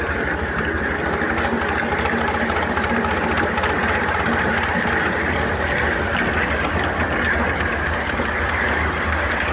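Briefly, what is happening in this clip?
7.25-inch gauge Bagnall saddle tank miniature steam locomotive under way.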